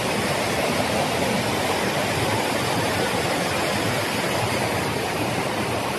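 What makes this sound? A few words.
river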